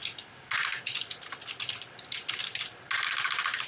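Computer keyboard typing: one quick run of keystrokes just under a second in, scattered single keys, then a second fast run about three seconds in.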